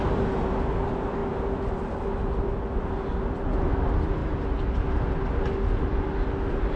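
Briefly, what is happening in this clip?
A scooter riding along a path.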